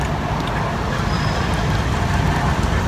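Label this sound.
vehicle engine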